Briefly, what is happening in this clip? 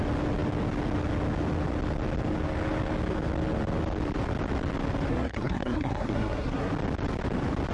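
Bajaj Pulsar single-cylinder motorcycle engine under way on a highway.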